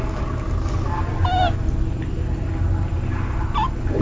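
Very young kitten mewing: a short wavering mew about one and a half seconds in and a briefer, higher mew near the end, over a low steady hum.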